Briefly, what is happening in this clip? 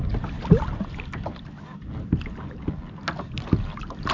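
Wind and water noise around a kayak, with irregular clicks and knocks from a fishing reel being cranked to bring up a hooked fish from deep water.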